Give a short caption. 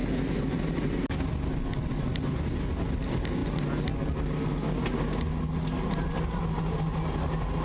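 Tram running, heard from inside the passenger car: a steady low rumble of wheels and running gear.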